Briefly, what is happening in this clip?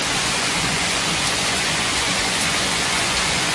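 Heavy rain falling steadily: a dense, even hiss with faint scattered drop ticks.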